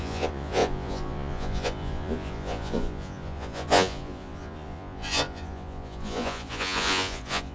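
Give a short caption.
Water trickling and splashing as cabbage leaves are washed by hand, with scattered clicks and knocks of the leaves and container.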